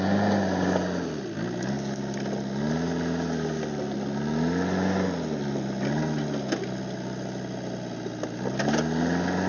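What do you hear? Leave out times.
JCB backhoe loader's diesel engine running at a steady pitch while the backhoe arm works, with scattered sharp knocks and cracks from the bucket striking earth and brush.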